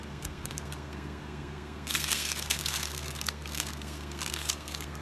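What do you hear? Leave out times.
Clear plastic packets of resin diamond-painting drills crinkling and rustling as they are handled.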